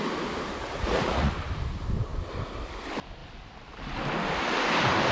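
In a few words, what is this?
sea waves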